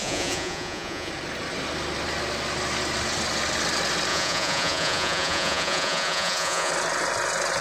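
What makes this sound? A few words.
car engine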